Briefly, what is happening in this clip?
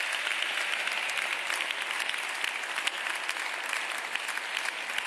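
Deputies applauding from their benches in a parliament chamber, many hands clapping steadily.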